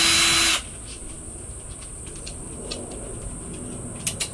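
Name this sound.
power drill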